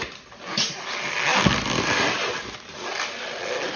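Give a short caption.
A hand pump pushes air into a long latex modelling balloon.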